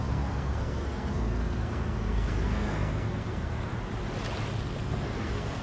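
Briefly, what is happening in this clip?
Wind buffeting the microphone with a steady low rumble, over small waves washing on a sandy shore.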